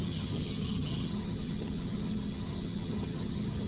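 Steady low hum of background noise with a few faint mouse clicks.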